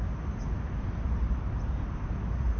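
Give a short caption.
Outdoor ambience dominated by a low, fluctuating rumble of wind buffeting the microphone.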